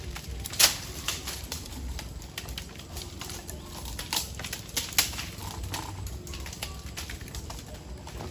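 Irregular sharp clicks and snaps, a dozen or so scattered unevenly, the loudest about half a second in, with a dove cooing faintly in the background.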